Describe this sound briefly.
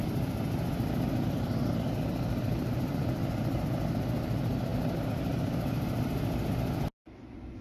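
B-29 Superfortress's four Wright R-3350 radial engines running, loud and steady.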